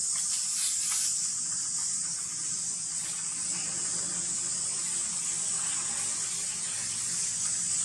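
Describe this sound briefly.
Steady, high-pitched drone of forest insects.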